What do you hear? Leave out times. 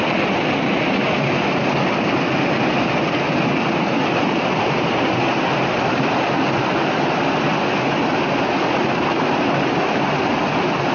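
Shallow rocky mountain stream rushing steadily over boulders and small cascades.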